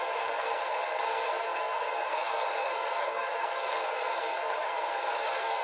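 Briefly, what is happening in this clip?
Wood lathe running while a hand-held turning tool cuts the inside of a spinning black cherry bowl: a steady rasping scrape of steel on wood over the lathe's hum.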